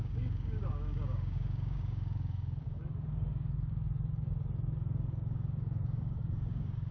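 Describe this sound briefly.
Motorcycle engine of a passenger tricycle (motorcycle with sidecar), heard from inside the cab, running with a steady low drone.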